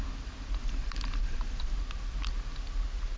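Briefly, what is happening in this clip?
Wind buffeting the microphone in a steady low rumble, with scattered irregular sharp clicks and ticks over it.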